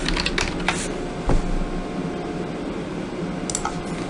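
Computer keyboard keystrokes: a quick run of key taps in the first second, a single tap around the middle, and a couple more near the end.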